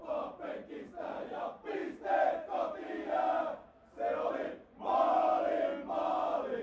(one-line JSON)
{"title": "Raatin stadion, Oulu, Finland - AC Oulu supporters celebrating a goal", "date": "2020-08-01 18:41:00", "description": "AC Oulu supporters celebrating a game winning goal scored by the home team at the final moments of the first-division match against Jaro. Zoom H5, default X/Y module.", "latitude": "65.02", "longitude": "25.46", "altitude": "1", "timezone": "Europe/Helsinki"}